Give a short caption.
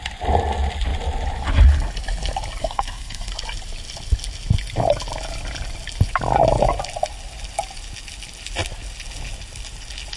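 Sea water moving and sloshing around the camera.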